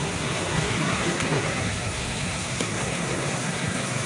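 Steady street traffic noise, an even hum with a few faint light ticks.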